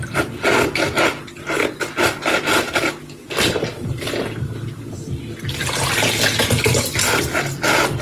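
A soapy sponge scrubbing a silicone pop-it fidget toy over a sink of water, with irregular wet rubbing, splashing and dripping.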